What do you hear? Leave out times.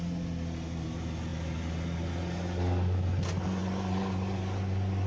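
Toyota 4x4's TDI turbodiesel engine heard from inside the cab while driving, with the note rising and falling with the throttle.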